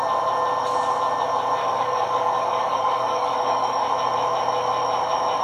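Steady diesel locomotive engine sound from the onboard sound-system speaker of an HO-scale Bowser SD40-2F model locomotive running on its track.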